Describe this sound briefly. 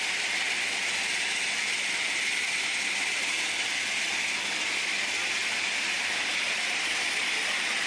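Steady, loud, unbroken aircraft engine noise on an airport apron: an even hiss strongest in the upper middle range over a low steady hum, with voices underneath.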